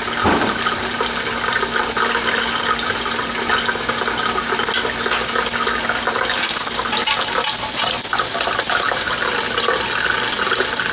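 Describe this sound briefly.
Thin stream of tap water running from a kitchen faucet into a stainless steel sink, with irregular splashes and ticks as a cat paws and bites at the stream.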